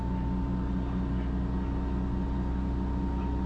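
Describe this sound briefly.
The 1980 GM New Look bus's Detroit Diesel 6V71N two-stroke V6 diesel running steadily under way, heard from inside the cabin, with a steady whine above the engine note.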